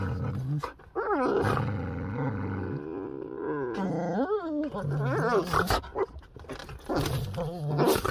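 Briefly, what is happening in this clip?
Two dogs, a pit bull and a boxer-husky mix, play-fighting: nearly continuous growling and snarling that rises and falls, with sharp snaps and clicks of jaws and teeth as they mouth at each other. It is rough play, not a real fight.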